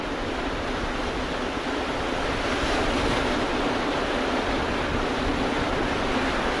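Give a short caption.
Merced River whitewater rapids rushing: a steady, even wash of water noise.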